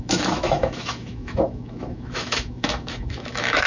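Packaging being handled: styrofoam and clear plastic wrapping rustling and crinkling in a cardboard box, in irregular short bursts with a louder crinkle near the end.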